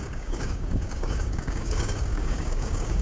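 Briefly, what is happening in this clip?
Canadian Pacific double-stack intermodal container train rolling past.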